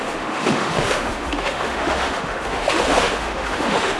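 A small hooked fish splashing and thrashing at the surface of a shallow creek as it is reeled in to the bank, in irregular short splashes over the steady rush of the flowing water. Wind buffets the microphone on and off.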